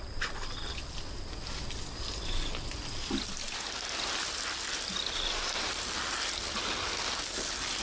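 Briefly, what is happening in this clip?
Insects trill steadily as a high, thin, constant drone.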